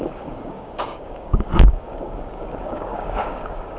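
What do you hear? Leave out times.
Ocean water sloshing and gurgling around a camera held in the surf.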